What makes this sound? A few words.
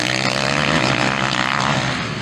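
dirt bike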